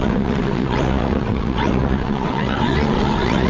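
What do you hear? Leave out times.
Traxxas X-Maxx monster truck on 8S LiPo power, heard from on board while driving over rough grass. Its brushless motor and drivetrain run with a steady low hum under wind noise, with frequent knocks as the chassis jolts over bumps.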